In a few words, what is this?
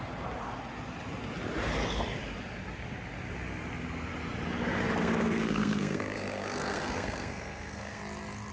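traffic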